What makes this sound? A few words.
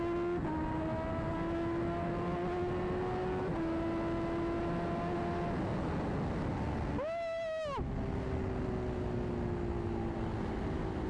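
motorcycle engine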